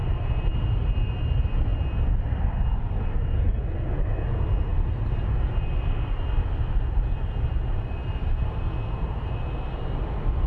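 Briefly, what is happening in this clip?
Regional jet turbofan engines running as the airliner taxis, a steady jet noise.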